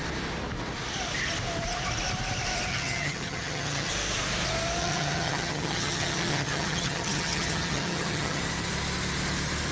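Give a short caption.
Go-kart heard from an onboard camera, running at speed with its engine note repeatedly rising and falling through the corners over a steady rush of noise.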